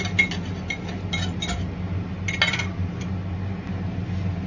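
Metal whisk clinking and scraping against a bowl as beaten eggs are poured into a frying pan: a quick run of clinks in the first second and a half, and another cluster about two and a half seconds in, over a steady low hum.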